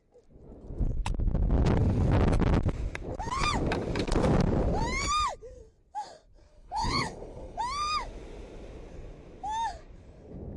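Wind rushing and buffeting over the head-mounted camera's microphone during a rope-jump free fall and swing, loud from about half a second in. Over it a woman screams in about six high, rising-and-falling shrieks.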